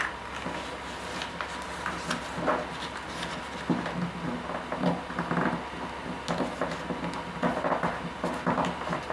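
A square sheet of origami paper rustling and crinkling as hands fold and crease it: faint, irregular crackles that grow busier about halfway through.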